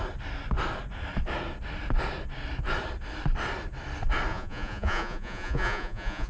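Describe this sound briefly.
Hard, rapid panting of a runner climbing steep stairs at speed.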